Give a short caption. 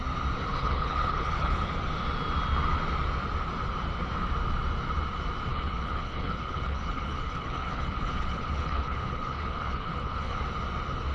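Wind buffeting the camera microphone over the steady drone of a 2001 Honda CBR600 F4i's inline-four engine cruising on the road.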